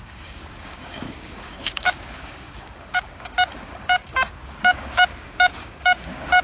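XP ORX metal detector giving a run of short, identical beeps, about two a second, from about three seconds in, as its coil is swept back and forth over a target in the sand. Before that it is quiet apart from a couple of faint clicks.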